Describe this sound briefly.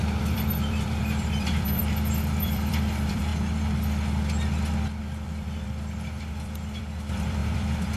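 John Deere tractor's diesel engine running steadily under load as it pulls a corn planter through the field.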